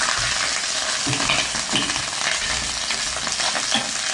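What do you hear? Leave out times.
Chicken pieces sizzling steadily as they fry without added oil in their own rendered fat in a stainless-steel Saladmaster electric skillet.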